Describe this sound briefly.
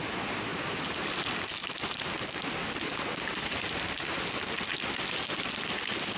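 Frog cooking on a hot stone slab: a quick, irregular run of small sizzling pops and crackles as the juices bubble and spatter on the stone.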